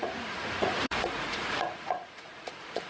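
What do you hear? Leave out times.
Wooden pestle pounding into a wooden mortar full of shredded food.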